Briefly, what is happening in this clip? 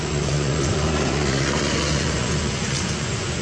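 Steady low rumble of a motor vehicle engine running nearby, slowly fading.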